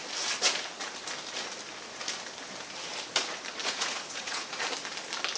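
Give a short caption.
Irregular clicks, clacks and rustling of parts and tools being handled on a workbench.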